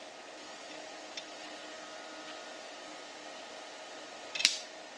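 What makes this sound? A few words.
fan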